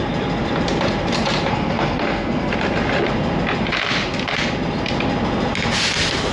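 Irregular metal clinks and knocks from a semi-trailer brake spider and brake shoes being handled on a steel floor, over steady background noise.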